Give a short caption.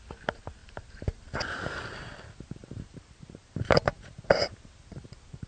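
Knocks, clicks and rustles of an action camera carried low along a muddy woodland path.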